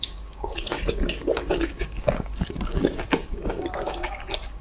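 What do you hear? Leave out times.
Close-miked biting and chewing of soft jelly sweets: a fast, uneven run of sharp crisp clicks and mouth smacks.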